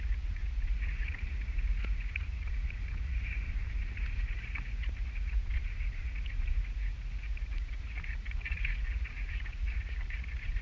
Kranenburgweg, Den Haag - hydrophone rec in the shore
Mic/Recorder: Aquarian H2A / Fostex FR-2LE